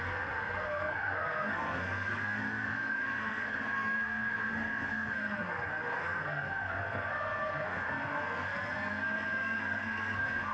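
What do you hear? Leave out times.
Nissan 180SX drift car's turbocharged SR20DET four-cylinder under hard load, revs rising and falling, with a steady high-pitched squeal of the rear tyres sliding in a drift, heard from inside the cabin.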